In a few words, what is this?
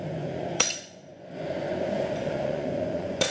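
hammer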